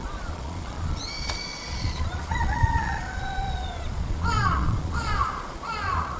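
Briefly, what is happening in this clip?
Birds calling at dawn.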